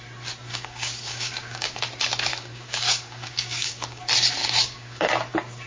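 An eyeliner pencil's packaging being handled and opened: a run of small rustles and clicks, denser and louder about four to five and a half seconds in.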